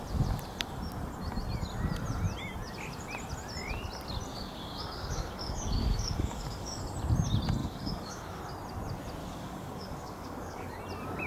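Several small birds singing and chirping, many short rapid notes and trills, over uneven low rumbling gusts of wind on the microphone.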